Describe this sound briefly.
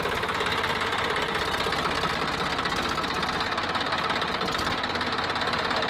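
Massey Ferguson tractor's diesel engine running steadily as the tractor creeps forward onto a sheet of glass.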